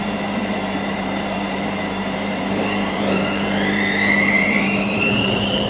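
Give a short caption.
Candy washing machine on its spin cycle, its motor whining over a steady hum.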